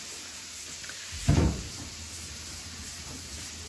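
Steady background hiss with one soft bump about one and a half seconds in. Near the end it cuts off briefly with a click.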